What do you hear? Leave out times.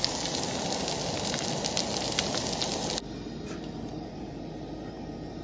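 Hot oil sizzling with scattered pops in a cast-iron skillet on a camp stove.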